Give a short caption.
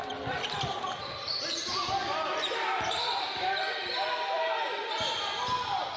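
Live game sound in a gymnasium: a basketball dribbling and bouncing on the hardwood floor amid the shouts and chatter of players, coaches and spectators.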